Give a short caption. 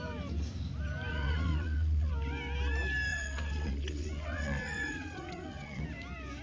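A litter of bully-breed puppies squealing and whining, many high cries overlapping and sliding up and down in pitch, over a steady low hum.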